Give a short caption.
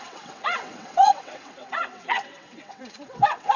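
A dog barking repeatedly.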